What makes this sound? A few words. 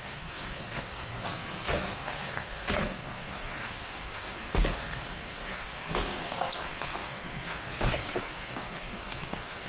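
fruit bunches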